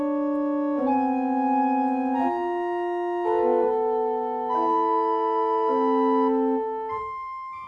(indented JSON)
{
  "title": "Anholt, Danmark - Church Organ",
  "date": "2012-08-20 10:30:00",
  "description": "The recording is made by the children of Anholt School and is part of a sound exchange project with the school in Niaqornat, Greenland. It was recorded using a Zoom Q2HD with a windscreen.",
  "latitude": "56.70",
  "longitude": "11.54",
  "altitude": "10",
  "timezone": "Europe/Copenhagen"
}